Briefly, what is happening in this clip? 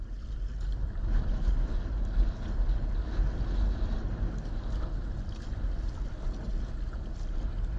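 Wind buffeting the microphone, over water splashing and lapping against a sea kayak's hull as it is paddled through choppy sea.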